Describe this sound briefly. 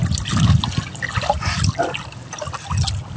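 Water lapping and trickling, with small irregular splashes, around a fish cage's submerged pipe frame.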